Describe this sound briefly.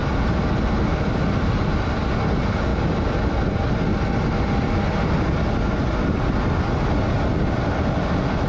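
Adventure motorcycle riding along a dirt road: the engine runs steadily under a heavy, even rush of wind and road noise, with no change in pace.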